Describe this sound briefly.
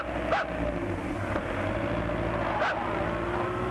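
Car driving with its engine running steadily.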